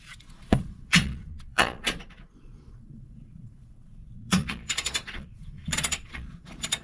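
Ratchet with a 12 mm socket undoing skid-plate bolts. Its pawl clicks in two short, rapid runs about two thirds of the way in, with a few single knocks and clicks before them.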